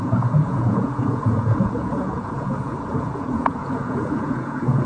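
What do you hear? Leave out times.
Steady low underwater rumble picked up by a submerged camera, with small swells and a few faint clicks.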